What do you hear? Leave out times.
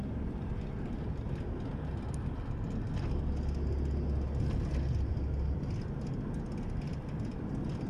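Steady low rumble of a car driving at speed, tyre and road noise heard from inside the cabin.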